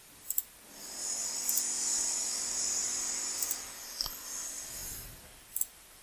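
A few sharp computer-mouse clicks spaced a second or two apart. From about half a second in until near the end, a steady machine-like whine with a high hiss plays underneath: noise from construction work nearby.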